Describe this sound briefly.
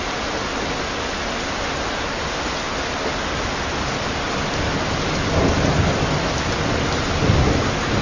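Steady rain falling.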